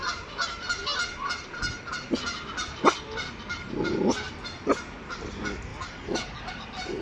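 A flock of waterfowl calling: many short honking calls in quick succession, with a few sharp clicks, the loudest about three seconds in.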